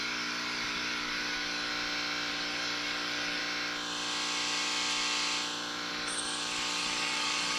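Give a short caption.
A steady hum made of several fixed pitches that hold unchanged throughout, like a machine running in the shop, with no knocks or tool strikes.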